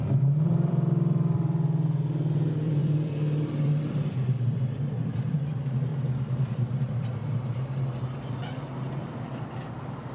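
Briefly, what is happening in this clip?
Freshly built Chevy 454 big-block V8 running at its first start-up, with no exhaust system fitted yet.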